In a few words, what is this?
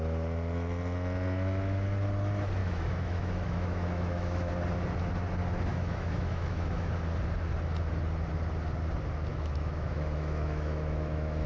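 motorcycle engine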